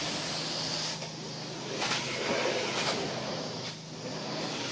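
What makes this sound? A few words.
carpet extractor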